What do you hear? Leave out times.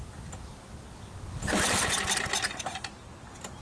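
Snowblower's four-stroke engine pull-started on choke with the recoil starter: a couple of pulls.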